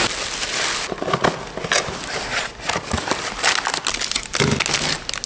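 A plastic carrier bag crinkling and a cardboard box rustling as a wrapped popsicle is pulled out of the box, a run of irregular crackles.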